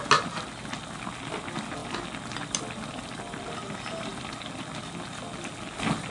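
Beef and mushroom stew (beoseot-jjigae) bubbling at a boil in a pan, with a few short clicks, two near the start and one near the end, as chopped green onion and chilies are tipped in from a wooden spatula.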